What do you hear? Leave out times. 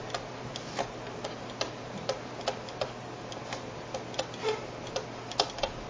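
Stylus tip clicking and tapping on a tablet screen during handwriting.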